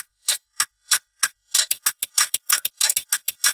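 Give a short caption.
Sharp, clock-like ticks with dead silence between them.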